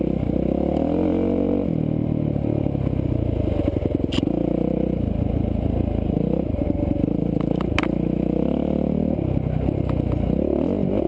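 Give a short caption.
Dirt bike engine on the move over rough ground, its revs rising and falling continuously, sounding muffled and heavy on the low end, with rattling and a few sharp clicks.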